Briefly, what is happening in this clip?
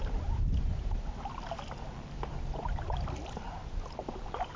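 A small boat being paddled through a marsh creek: repeated paddle strokes and water swishing.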